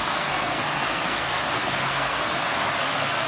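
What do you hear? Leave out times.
Steady rush of a small waterfall, water cascading over rock slabs into a pool.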